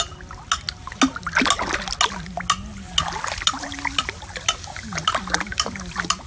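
Shallow muddy paddy water splashing and dripping as a dog wades and noses through it: an irregular run of small, sharp splashes and drips.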